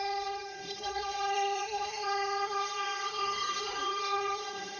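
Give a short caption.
CNC router spindle whining at a steady high pitch while a V-bit carves grooves into a wooden door panel.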